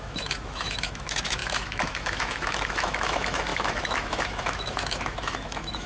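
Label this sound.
applause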